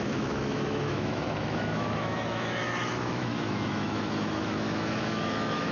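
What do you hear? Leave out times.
Several minibike racing engines running hard on a circuit at once, their notes overlapping and rising and falling as the bikes accelerate out of corners, shift and pass by.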